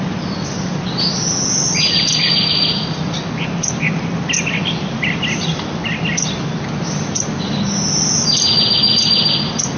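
High-pitched bird-like chirps and short rapid trills, with sharp clicks between them, over a steady low hum. The pattern repeats about every six and a half seconds.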